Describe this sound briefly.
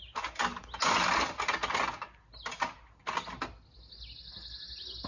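Small birds chirping.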